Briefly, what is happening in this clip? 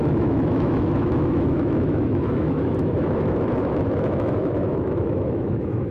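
Lockheed U-2S Dragon Lady's single F118 turbofan jet engine in a low flypast. A high whine comes first as it approaches.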